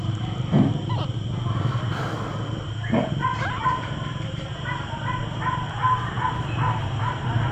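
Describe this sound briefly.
Mother cat purring steadily while lying with her newborn kittens.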